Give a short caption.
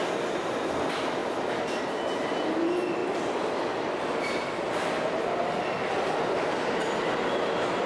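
New York City subway train running along the platform in an underground station.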